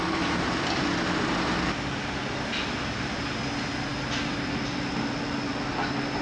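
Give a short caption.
Heavy diesel machinery running steadily over a wash of site and traffic noise. Its low engine tones change a few times, with a few faint knocks of metal.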